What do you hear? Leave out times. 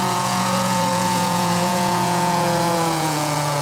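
Four-cylinder demolition derby car engines revving hard, their pitch climbing and falling again and again as the cars accelerate and spin on dirt.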